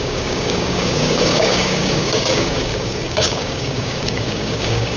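Chicken and vegetables in thick sauce simmering and sizzling steadily in a metal wok, with a few sharp taps of a metal ladle against the pan.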